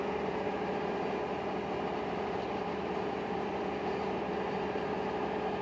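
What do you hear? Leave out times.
Kubota combine harvester's diesel engine and machinery running steadily, heard up close, with a constant even hum.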